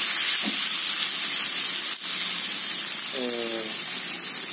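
A stream of water poured into a hot wok of frying chicken, hissing and sizzling as it hits the hot oil. The hiss eases gradually as the liquid fills the pan.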